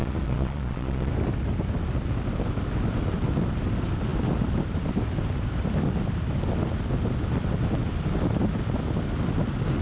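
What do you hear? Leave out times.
Wind rushing over the microphone of a camera on a moving car, with steady low road and tyre rumble.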